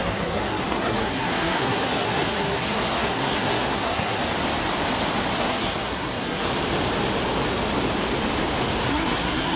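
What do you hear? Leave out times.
Water pouring over a low-head dam's concrete spillway: a steady, even rushing.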